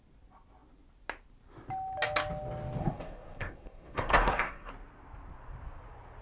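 A doorbell chime sounds a two-note ding-dong about one and a half seconds in, the two tones hanging for about two seconds. Sharp clicks come before it, and a couple of loud knocks follow just after it fades.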